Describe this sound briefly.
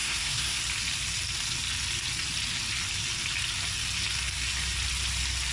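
Pork, garlic and freshly added sliced red onion sizzling steadily in oil in a stainless steel pan.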